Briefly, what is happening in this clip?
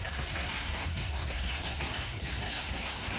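Freight train of open wagons rolling past: a steady low rumble of wheels on rail with a continual light clatter.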